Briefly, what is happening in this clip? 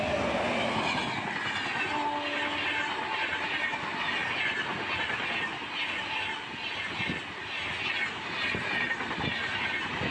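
Double-decker express train hauled by a WAP-7 electric locomotive passing close at speed: a steady rush with the fast, regular clickety-clack of the coaches' wheels over the rail joints.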